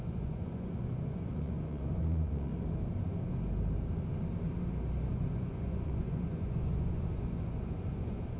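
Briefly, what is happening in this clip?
Otokar Kent C city bus driving, heard from inside the passenger cabin: a steady low rumble of engine and road noise, with a couple of faint clicks.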